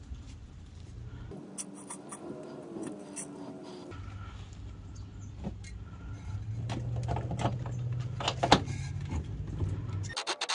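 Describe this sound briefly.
Cordless drill running a step drill bit through the steel frame rail, cutting and scraping in uneven bursts with a low motor hum, opening the hole to 11/16 in for a rivet nut.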